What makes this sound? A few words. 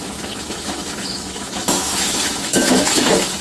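stirring spatula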